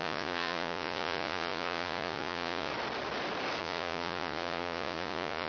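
Wind buffeting the microphone on a moving motorized outrigger boat, with the boat's engine running steadily underneath and water rushing past the hull.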